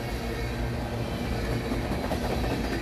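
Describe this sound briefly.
Freight cars of a BNSF train rolling past close by: a steady rumble of steel wheels on the rails, with faint high wheel squeal.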